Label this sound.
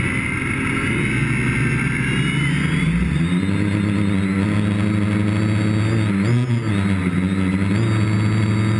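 quadcopter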